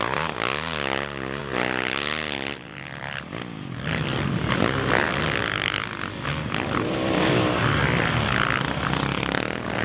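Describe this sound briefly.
Motocross bike engines revving hard and backing off as riders race over jumps and through corners, the pitch rising and falling again and again.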